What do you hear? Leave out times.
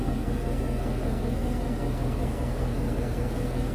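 Fishing boat's engine running steadily at a low idle, an even hum that does not change.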